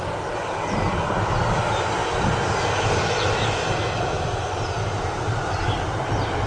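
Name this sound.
jet airliner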